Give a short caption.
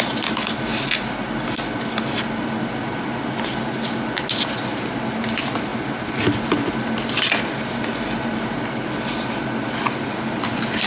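Packaging in a phone's cardboard retail box handled: scattered light clicks and taps.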